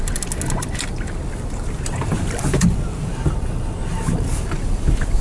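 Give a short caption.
Small open boat at sea: water lapping against the hull and wind on the microphone, with scattered knocks on the boat.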